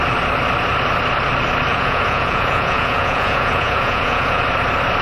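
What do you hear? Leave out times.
Jelcz M121M city bus engine idling steadily, heard from inside the bus.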